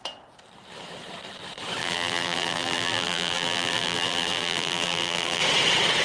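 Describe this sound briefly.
Cordless drill drilling into the steel frame of a trailer gate, in two runs.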